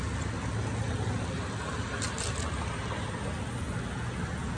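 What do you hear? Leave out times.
Steady low rumble of road traffic.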